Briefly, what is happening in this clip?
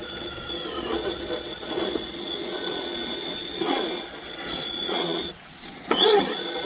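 Electric drive of an RC rock crawler (3BRC Yellowjacket 2000kv brushless motor on a Castle Copperhead ESC) whining as it crawls up boulders, the pitch rising and falling with the throttle over a steady high tone. The sound breaks off briefly a few times.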